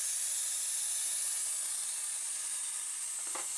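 Loud, steady hiss of compressed air venting in the cab of an Alstom Coradia Meridian ETR 425 electric train, with two light clicks about three and a half seconds in.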